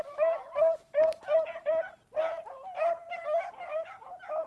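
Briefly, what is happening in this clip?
A pack of rabbit hounds baying as they trail a rabbit's scent.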